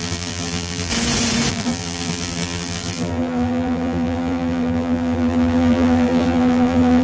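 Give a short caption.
Electric arc welding on the steel tube of a go-kart frame.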